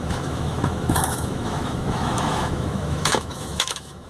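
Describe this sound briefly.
Irregular clicks and taps of metal and plastic parts being handled and fitted on an opened car CD receiver's chassis.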